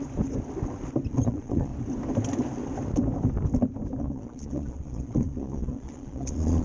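Wind buffeting a stern-mounted GoPro action camera and water rushing along the hull of a Club 420 sailing dinghy under way, with scattered knocks and clicks as the crew shift across the boat.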